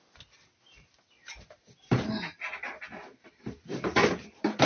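A person breathing hard in short, irregular puffs from effort while forcing a plastic tube into a go-kart frame by hand. The puffs start about two seconds in.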